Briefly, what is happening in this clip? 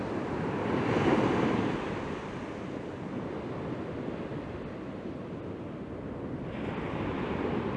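North Sea surf.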